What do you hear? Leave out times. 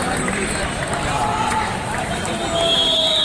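Shouted calls and voices of kabaddi players and onlookers, rising and falling in loudness.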